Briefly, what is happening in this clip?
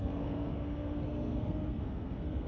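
Single-cylinder Bajaj Pulsar RS200 engine with an aftermarket exhaust, revving up as the bike accelerates.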